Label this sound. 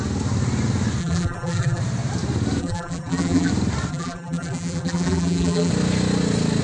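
motorcycle engine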